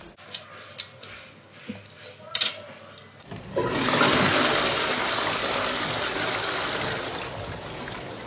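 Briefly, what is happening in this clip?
A few clicks and knocks of handling.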